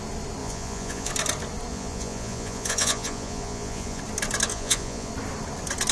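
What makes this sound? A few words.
clicking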